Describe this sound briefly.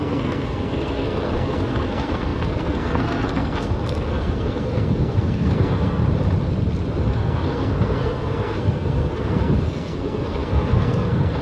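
Wind rushing over the microphone of a mountain biker's camera during a ride, over a steady low rumble, with scattered sharp clicks and rattles from the bike.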